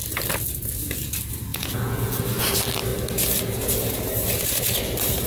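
Paper gift bags rustling and crinkling as a hand flips through them, with scattered light clicks and taps; a low steady hum comes in about one and a half seconds in.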